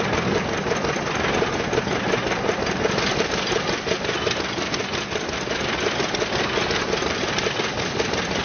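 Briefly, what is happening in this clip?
Several vintage single-cylinder stationary engines running together, their exhaust beats and knocks overlapping in a steady rapid rhythm.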